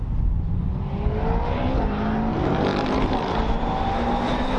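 McLaren 720S GT3 EVO race car's twin-turbo V8 accelerating down the straight toward the listener, its engine note rising steadily and getting louder as it approaches.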